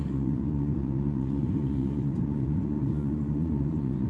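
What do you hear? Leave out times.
Steady low roar of a jet airliner's engines and rushing air, heard from inside the passenger cabin during the climb after takeoff, with a faint steady tone above it.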